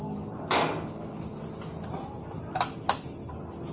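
Screwdriver and small metal parts knocking against the sheet-metal frame of a Canon iR6000 copier's document feeder: a short rattling scrape under a second in, then two sharp clicks close together near the end.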